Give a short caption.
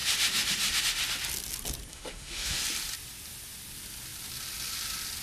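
Freshly fried puffed rice being shaken back and forth in a large wooden-framed sieve tray, the grains rattling and hissing across the screen in a fast, even rhythm.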